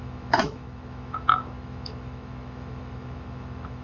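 Steady low room hum with a short breathy sound about half a second in, then a couple of small faint clicks.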